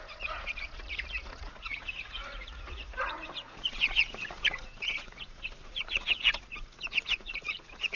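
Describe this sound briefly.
A flock of young chickens peeping and clucking.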